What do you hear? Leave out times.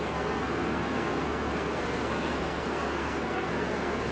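Steady drone of the car ferry's machinery heard from its open upper deck: a constant low hum with a few steady low tones under a broad rush of noise, unchanging throughout.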